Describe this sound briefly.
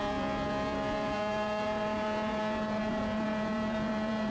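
Formula Mazda race car's rotary engine at full throttle, loud, heard onboard.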